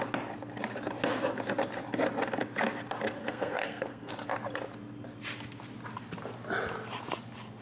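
Wires being pushed through a hole in a scooter's plastic body panels: a run of irregular clicks, crackles and scrapes of wire against plastic, thinning out after about five seconds, over a faint steady hum.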